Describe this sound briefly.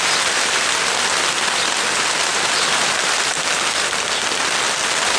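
Steady rain falling on a tarp overhead: a dense, even hiss with the odd louder single drop.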